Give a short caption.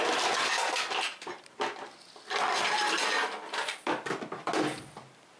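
Plastic toys clattering and rattling against each other and a plastic tub as a toddler rummages through them.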